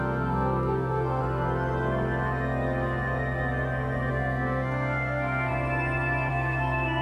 The “In cornu Epistolae organ” played to announce the beginning of the mass at Santa Maria della Passione, in Milan. The organ's doors, painted by Daniele Crespi, are open. The church is still empty.